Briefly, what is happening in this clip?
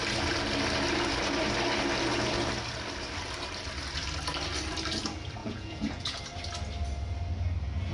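2015 VitrA wall-hung toilet flushing automatically on its sensor.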